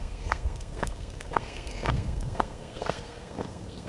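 Footsteps of a person walking, about two steps a second at an even pace.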